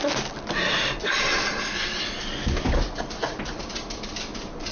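Packaging being handled inside a cardboard box: rustling and scraping of plastic wrap and bubble wrap against cardboard, with a sharp knock about a second in and a dull thump about three seconds in.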